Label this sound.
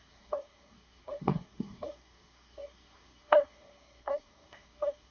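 phone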